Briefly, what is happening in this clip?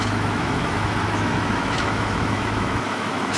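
Heavy tractor unit's diesel engine running slowly with a steady low hum while it tows a Shinkansen car on a low trailer.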